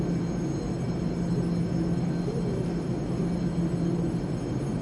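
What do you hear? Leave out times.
Steady hum of an electric multiple-unit express train standing at an underground station platform.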